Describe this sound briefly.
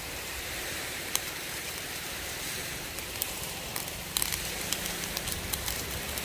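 Tomahawk beef steak grilling over a fire: a steady sizzling hiss with frequent sharp crackles and pops, and a faint low rumble underneath.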